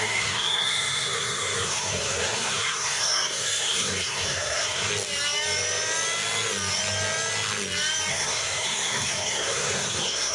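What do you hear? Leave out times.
Radio-controlled nitro helicopter (Gaui NX4 with a Gaui 37SZH glow engine and muffler) in hard 3D flight: the small engine and rotor head scream at high revs, the pitch sliding up and down over and over as the rotor is loaded and unloaded through the manoeuvres.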